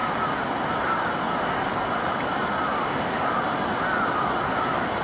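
Steady distant city hum heard from a hilltop, with faint bird calls repeating over it.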